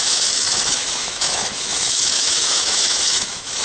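Thin plastic bags crinkling and rustling as hands squeeze cottage cheese out of one bag into a bag of groundbait, in an uneven crackle that eases off near the end.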